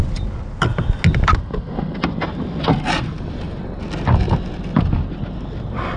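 Wind rumbling on the microphone, with a handful of sharp knocks and rattles from a landed red drum and the fishing gear being handled on the boat. The two loudest knocks come about one and four seconds in.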